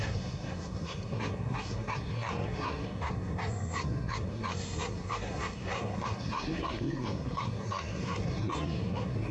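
Large bulldog-type dog panting steadily with its tongue out, about three breaths a second.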